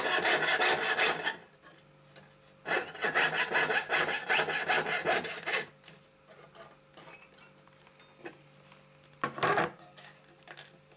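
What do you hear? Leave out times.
Fine fretsaw blade cutting a thin metal boulle sheet along a scroll pattern.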